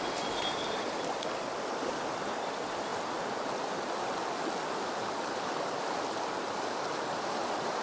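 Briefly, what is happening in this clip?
Mountain stream flowing steadily.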